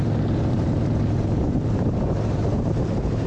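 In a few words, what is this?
motorcycle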